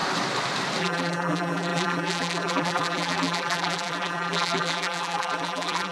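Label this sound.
model train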